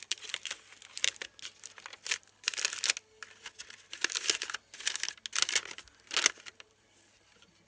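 Magazine paper crumpling and crinkling in the hands as a page is gathered and folded into a paper flower, in irregular bursts that stop a little over a second before the end.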